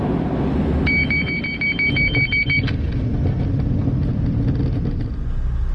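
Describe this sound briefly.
Cockpit noise of a Robin DR401's CD-155 diesel engine and airflow in the landing flare.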